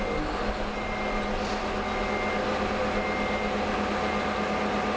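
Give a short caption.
Heavy diesel engine of a Cat D7 bulldozer running steadily with a constant whine over a low rumble.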